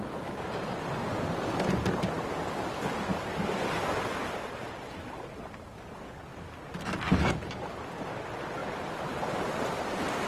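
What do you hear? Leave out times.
Ocean waves washing in slow swells with some wind.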